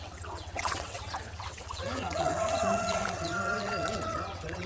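A rooster crowing: one long drawn-out crow from about two seconds in, over a steady low hum. A single sharp knock comes just under a second in.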